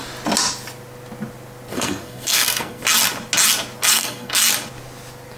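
Ratchet driver clicking in five short rasping bursts, about two a second, as the pivot bolt of a mountain bike frame's chainstay-to-seatstay linkage is undone, after a couple of single clicks.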